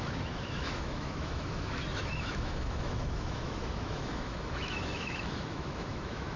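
Wind buffeting the microphone over ocean swell washing against a rock ledge.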